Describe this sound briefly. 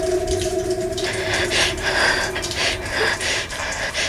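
Horror-film soundtrack: a held low tone dies away.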